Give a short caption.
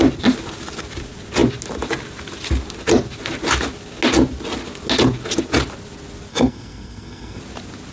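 Pink textured slime pressed and kneaded by fingers, giving irregular sticky clicks and pops.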